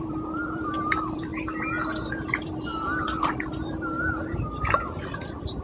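A bird calling over and over: short warbling notes, roughly one a second, over a steady high whine and faint scattered clicks.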